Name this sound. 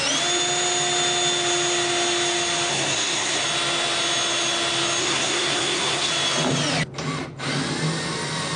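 cordless drill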